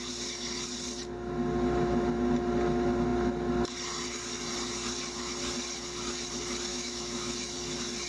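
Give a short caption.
Wood lathe running a sanding disc with a steady motor hum, while a segmented wooden glue-up is held against the disc and sanded flat.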